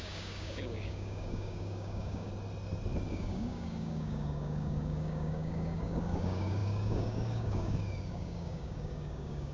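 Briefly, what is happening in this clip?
Touring motorcycle's engine running under way.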